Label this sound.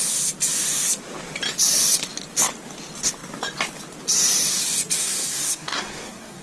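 spray paint can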